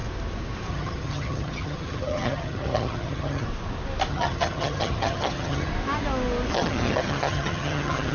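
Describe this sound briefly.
City street ambience.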